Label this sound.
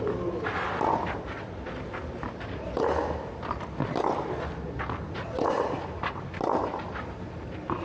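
tennis ball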